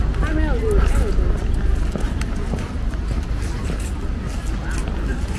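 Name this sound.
voices and footsteps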